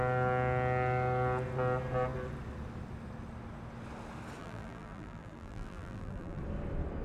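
A ship's horn sounds one long, steady blast that ends about two and a half seconds in, followed by a steady wash of harbour water and wind noise that grows louder again near the end.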